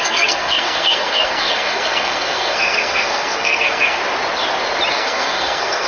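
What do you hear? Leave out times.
Steady rush of flowing river water with songbirds chirping and trilling again and again over it.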